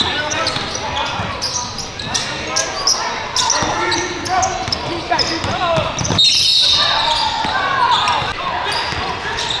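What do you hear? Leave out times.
Live game sound of a basketball being dribbled on a hardwood gym floor, with the chatter and shouts of players and spectators echoing in the hall.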